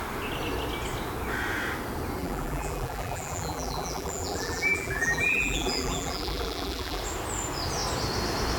Soundscapes > Nature
field recordind Whitegate chuchyard cheshire england 20-may-2025
Recorded in church yard of a Cheshire village 20-May-2025 at 2pm. Birdsong, trees, some wind, and also traffic from the nearby narrow road that cuts through the village.
ambience, birds, daytime, England, exterior, field-recording, nature, Village